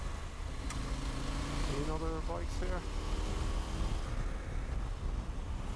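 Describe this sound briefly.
Husqvarna Norden 901's parallel-twin engine running on the move, its pitch rising and falling with the throttle, under heavy wind noise on the microphone and tyre rumble on gravel.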